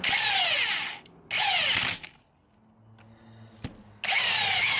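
Handheld power driver running in the bolts on a differential carrier, in three short runs with pauses between. The motor's pitch drops during each run.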